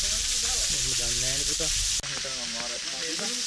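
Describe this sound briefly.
Steady hiss of a waterfall's water and spray falling onto rock.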